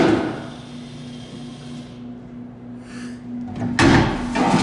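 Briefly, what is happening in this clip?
Snack vending machine dispensing a candy bar. A short keypad beep.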